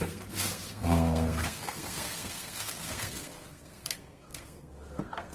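Plastic wrapping crinkling and rustling as a cordless vacuum's floor head is unwrapped, with a few light clicks and knocks near the end.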